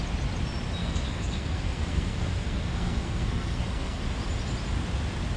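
Steady outdoor background noise, an even hiss with no distinct event, and a few faint high chirps about half a second to half a second in.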